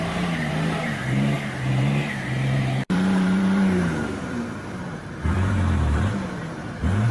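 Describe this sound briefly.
Nissan Patrol 4WD's engine revving up and down again and again under load as it churns through a deep mud hole.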